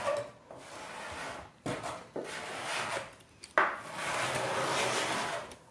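Knife blade scraping dried paint off a painted wooden tabletop in a series of rasping strokes with short pauses between, the longest near the end. The scraping distresses the paint to give an aged patina finish.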